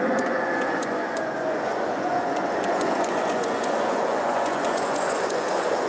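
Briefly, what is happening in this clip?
Gauge 1 (1:32 scale) model train running on the layout.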